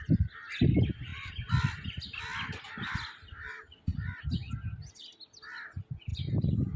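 Crows cawing among other birds chirping, many short calls overlapping. Under them come irregular bursts of low rumble from wind on the microphone, heavier near the end.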